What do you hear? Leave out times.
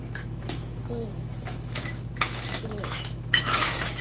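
Small hard objects clinking and knocking as they are handled, in scattered bunches, with a steady low electrical hum underneath.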